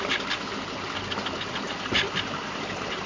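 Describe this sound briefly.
Aquarium water trickling steadily.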